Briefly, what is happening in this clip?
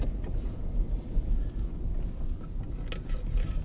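Low, steady rumble of a 4x4 truck driving over snowy off-road trail, with wind buffeting the microphone.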